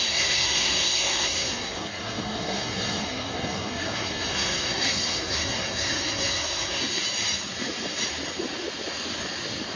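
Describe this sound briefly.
Loaded covered hopper cars of a freight train rolling slowly past on a curve with a steady rumble and clatter.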